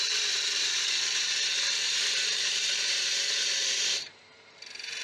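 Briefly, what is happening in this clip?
Turning tool cutting the outside of a spinning acacia blank on a wood lathe, taking down its diameter.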